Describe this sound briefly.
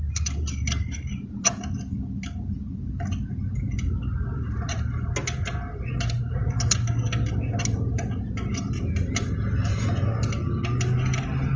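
Ratchet wrench clicking in short irregular runs as it loosens a diesel engine's glow plug, with metal tool clicks over a low steady hum.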